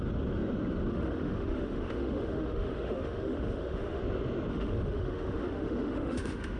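Steady rushing roar of water pouring through the open gates of a dam spillway, mixed with wind on the microphone. A few sharp clicks near the end.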